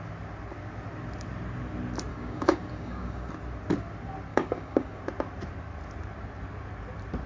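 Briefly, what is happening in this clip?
Hard plastic motorcycle tail-light housing knocking and clattering against a wooden tabletop as it is handled: scattered sharp taps and knocks.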